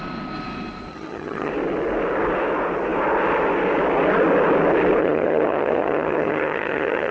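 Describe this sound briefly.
Hawker Siddeley Harrier's Pegasus turbofan whining on the ground, a steady high-pitched tone.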